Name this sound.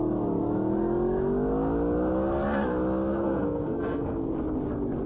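motorcycle engine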